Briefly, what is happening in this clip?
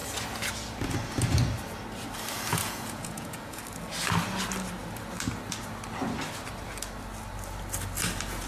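Irregular sharp clicks and taps of a Xiaomi Redmi 7's plastic back cover and frame being handled as the cover comes free.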